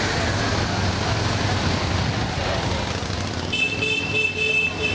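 Cruiser motorcycles running at low speed as they ride past in a line, a steady low engine rumble under crowd noise. About three and a half seconds in, a horn sounds and is held for over a second, its low note pulsing.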